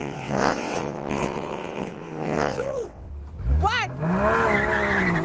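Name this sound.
car engine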